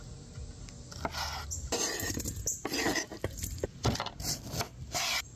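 Kitchen knife cutting raw shrimp and limes on a wooden cutting board: a run of short, separate slicing strokes through the middle, each a brief scrape ending against the board.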